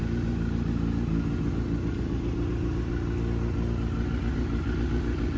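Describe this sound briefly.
Honda CBR1000RR Fireblade inline-four engine starting. After a quiet spell with a single click.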